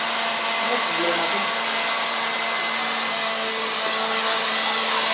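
Electrolux cordless stick vacuum cleaner running steadily: a constant motor whine over a rushing hiss of air.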